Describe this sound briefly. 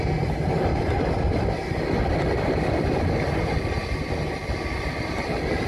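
Blade 500X electric RC helicopter hovering, its motor and rotors giving a steady whine, with heavy gusty wind buffeting the microphone.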